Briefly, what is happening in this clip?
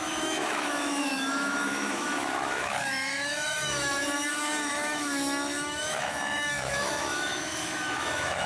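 T-Rex 600 Nitro radio-controlled helicopter flying: the nitro glow engine and spinning rotors whine continuously, the pitch swooping up and down as it is thrown through manoeuvres.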